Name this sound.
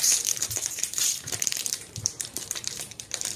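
foil wrapper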